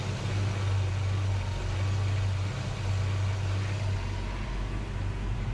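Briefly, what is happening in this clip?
Ford 5.0-litre V8 (a 1993 Mustang Cobra engine in a 1989 Saleen Mustang) idling steadily with a low exhaust rumble. The sound turns deeper.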